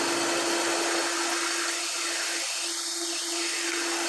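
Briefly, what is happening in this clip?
Ford 3.0-litre Vulcan V6 idling, heard close up in the engine bay: a steady whir with one constant hum running through it. It is the test run after the thermostat replacement.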